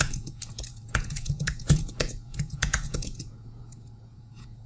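Typing on a computer keyboard: a quick run of key clicks while a login password and the 'show image version' command are entered. The typing stops about three and a half seconds in.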